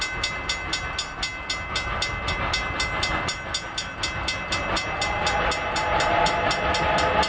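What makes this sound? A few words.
train whistle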